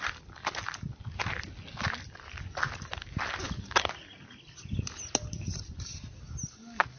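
Footsteps crunching on a gravel-strewn paved surface as a person walks, in a series of short, irregular steps.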